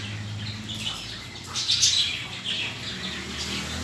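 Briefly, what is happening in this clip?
Birds chirping and squawking in quick, short, high calls, repeated in clusters throughout.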